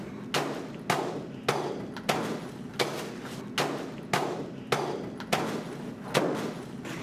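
A stick whacking a paper piñata on the floor: about a dozen hard hits, roughly one every half second or so, each with a short rattling tail.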